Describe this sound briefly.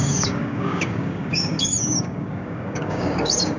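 Baby macaque giving a run of short, high squeaks and a few longer wavering squeals, begging impatiently while its milk bottle is being filled.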